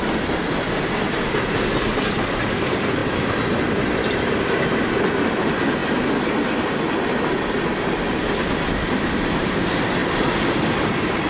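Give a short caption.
Norfolk Southern freight train's cars rolling past at close range: a steady, loud noise of steel wheels on rail.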